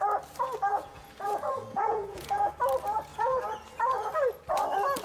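Hunting hounds baying, short arched barks coming quickly one after another, about two or three a second, at times overlapping.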